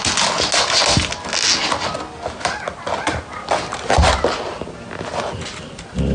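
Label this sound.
dog handling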